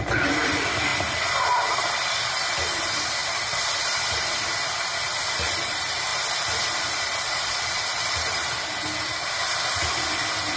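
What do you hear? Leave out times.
Drinkmate sparkling water maker injecting CO2 into a bottle of water to carbonate it.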